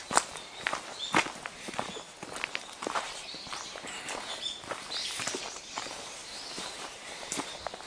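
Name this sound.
footsteps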